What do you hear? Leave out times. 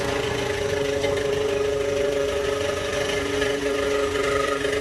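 Vintage touring car's engine running steadily as the car rolls slowly past at low revs, an even hum over a low rumble.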